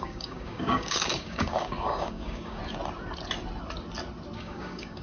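Crisp stacked potato chips bitten with a sharp crunch about a second in, then chewed with smaller, fainter crunches.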